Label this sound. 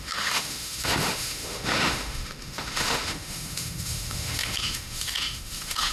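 pruning shears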